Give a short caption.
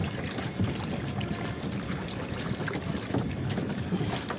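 Water sloshing and slapping around a crowd of wooden outrigger fishing canoes, with frequent small sharp knocks and splashes.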